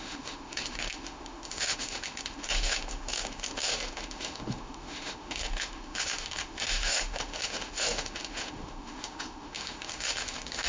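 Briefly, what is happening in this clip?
Foil wrappers of Panini Donruss basketball card packs being torn open and crinkled by hand: a string of irregular crackling rips and rustles.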